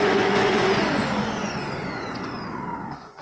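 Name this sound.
vacuum cleaner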